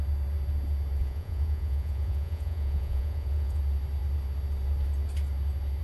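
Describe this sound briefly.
Cabin noise of a CRJ900 regional jet taxiing: a steady deep rumble from its rear-mounted turbofans and the airframe.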